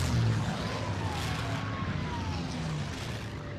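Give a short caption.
An aircraft passing by.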